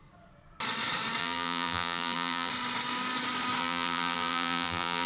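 Electric mixer grinder (mixie) switching on about half a second in and running at a steady speed with a steady whine. It is grinding chopped onions, tomatoes and dried red chillies in its tall juice jar into chutney.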